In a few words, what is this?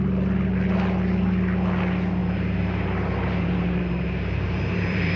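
airplane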